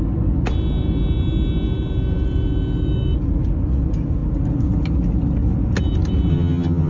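Steady low road and engine rumble heard inside a moving car's cabin. About a second in, a held tone sounds for roughly two and a half seconds, and a couple of brief high tones come near the end.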